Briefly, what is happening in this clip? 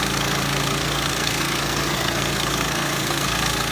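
Small gasoline engine of a portable band sawmill running under load as the band blade cuts a board from a log.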